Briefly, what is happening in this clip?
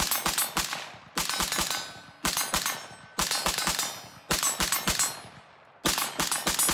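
Short-barrelled AR-15 with a 7-inch 5.56 barrel and muzzle brake firing rapidly.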